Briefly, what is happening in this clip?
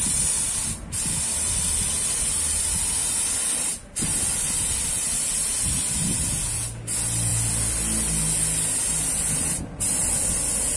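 Compressed-air spray gun with a gravity-feed cup, hissing as it sprays finish.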